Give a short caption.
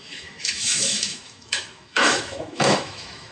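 Plant pots and saucers being handled and set down: a short rustle.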